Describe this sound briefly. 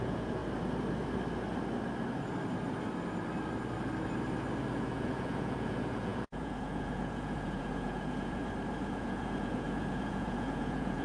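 CrossCountry diesel passenger train standing at a platform, its engines idling with a steady hum and a constant high whine.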